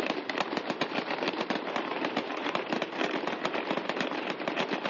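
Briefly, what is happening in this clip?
Fireworks display: a continuous, rapid crackling and popping of many bursts at once, with no let-up.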